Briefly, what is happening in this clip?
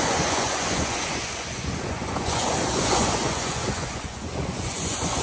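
Black Sea surf.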